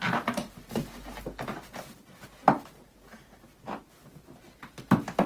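Inflated latex balloons being handled as their necks are knotted together: irregular rubbery rubbing and rustling, with a sharp click about two and a half seconds in and two more near the end.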